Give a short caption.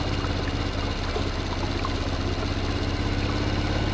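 Small electric motor of a miniature water pump running with a steady hum, its pitch wavering slightly.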